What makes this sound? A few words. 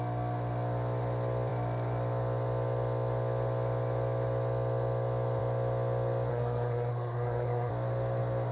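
espresso machine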